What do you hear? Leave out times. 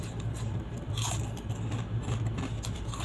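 Close-miked eating sounds over a steady low hum: small mouth clicks and crackles.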